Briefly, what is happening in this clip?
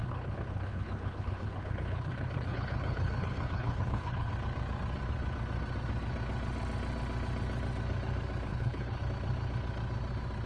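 Kubota M7040 tractor's four-cylinder diesel engine running steadily at raised speed.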